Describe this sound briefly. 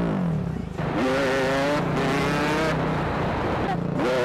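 Enduro dirt bike engines, among them a KTM EXC 200 two-stroke, revving and running, the pitch rising and falling over and over as the throttle is worked.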